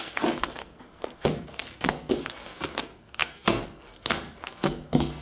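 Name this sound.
slime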